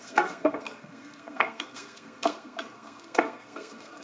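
A handful of sharp, irregularly spaced metal clinks as the valve-cover bolts of an LS V8 are pulled out and handled together.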